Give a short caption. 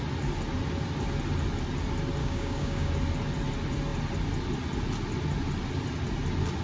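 A steady low rumbling background noise with a faint constant hum in it, unchanging throughout.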